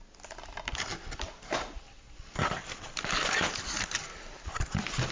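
Plastic DVD and Blu-ray cases being handled and swapped, with crinkly rustling of the wrap and scattered clicks, then two sharp clacks of a case near the end.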